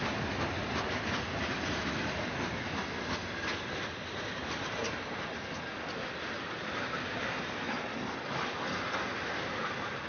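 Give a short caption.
Freight cars, tank cars and boxcars, rolling past close by: steel wheels clicking and clattering over the track in a steady, continuous run, without a locomotive's engine.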